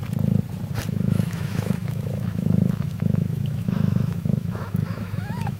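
Domestic mother cat purring steadily while her newborn kittens nurse, the low rumble swelling and easing in slow cycles about once a second.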